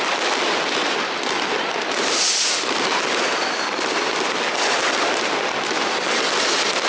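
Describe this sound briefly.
A dense, unbroken barrage of fireworks and firecrackers going off all around, crackling and banging without pause.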